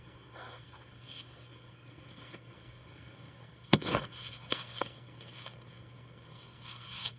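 A cat scrabbling and pawing in a box: soft rustles, then a sharp knock about four seconds in followed by a quick run of scratchy rustles and knocks, and another rustle near the end.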